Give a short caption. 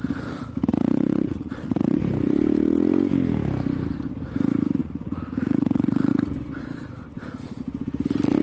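Hero Xpulse 200's single-cylinder four-stroke engine revving in repeated short bursts on and off the throttle at low speed on a rough dirt trail, with occasional clatters and scrapes.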